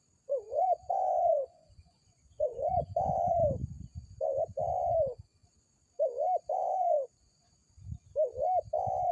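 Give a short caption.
Spotted dove (tekukur) cooing.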